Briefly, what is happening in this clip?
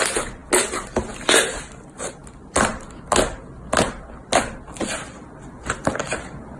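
Thick slime being stretched, folded and pulled apart by hand, giving off sticky crackles and pops that come in irregular clusters with quieter pauses between.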